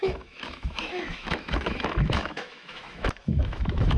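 Scuffling and rough handling close to the microphone: a quick run of sharp knocks and clicks with heavy rumbling thumps, loudest in the last second.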